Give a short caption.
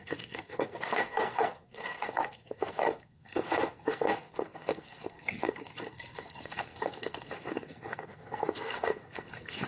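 A dog eating soft food from a plastic bowl, with irregular wet chewing and licking sounds.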